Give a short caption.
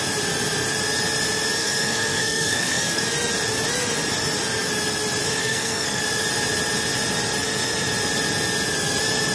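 A GEPRC Cine Pro 4K cinewhoop FPV drone's brushless motors and ducted propellers whine steadily in flight.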